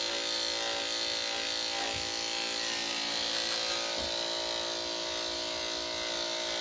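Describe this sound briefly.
Electric dog grooming clippers with a #7 blade switching on and running with a steady buzzing hum.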